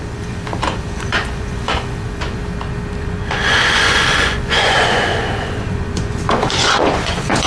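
Scattered light knocks and clicks of small objects being handled, with a long breathy exhale about three to five seconds in.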